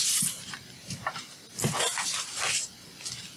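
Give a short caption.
Paper sheets rustling and sliding on a cutting mat as they are handled and moved, with light taps and clicks.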